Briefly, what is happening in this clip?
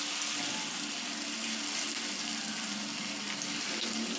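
Cornflour-coated marinated chicken pieces frying in hot oil in a non-stick frying pan.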